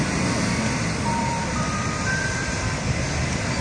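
Steady rumble of a building site and street traffic, with two faint brief tones, a lower one about a second in and a higher one a little after two seconds.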